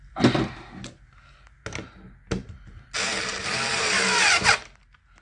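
Cordless screwdriver running for about a second and a half, its pitch shifting, as it tightens the fixing screw of a uPVC window handle. Short knocks and clicks of handling come before it, and a sharp knock comes near the end.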